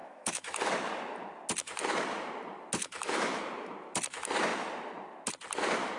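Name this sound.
pistol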